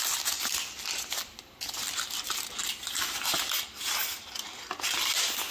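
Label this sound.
bamboo leaves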